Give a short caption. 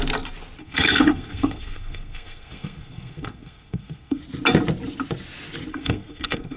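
Hand disassembly of a plastic string trimmer: scattered clicks, taps and short rattles of plastic housing parts and screws being handled.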